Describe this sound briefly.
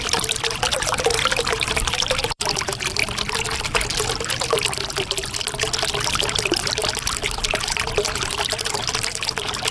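Steady trickling, pouring water with small gurgles running through it, broken by two momentary dropouts.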